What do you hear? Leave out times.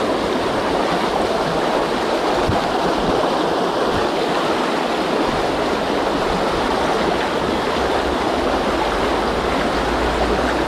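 Small river flowing over stones, a steady even rush of water.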